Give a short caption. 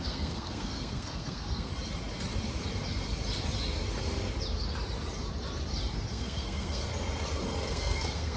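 Morning street ambience: small birds chirping in short, frequent calls over a low steady rumble.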